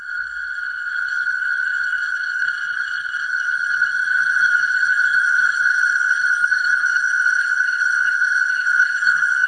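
A short plastic-on-wood toy recording played back time-stretched by granular processing in Hourglass, its tiny slices looped so that the sound is drawn out into a steady high tone with fainter overtones, slowly growing louder.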